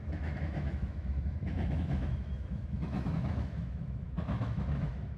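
Manifest freight train rolling past with a steady low rumble, its wheels clattering on the rail in surges a little more than once a second.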